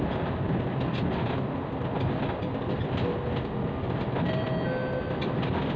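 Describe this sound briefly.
Cabin noise of a moving bus: a steady engine and road rumble.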